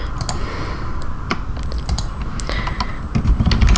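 A few irregular light clicks from a computer mouse and keyboard, over a faint low steady hum.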